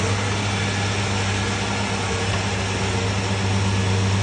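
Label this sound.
log loader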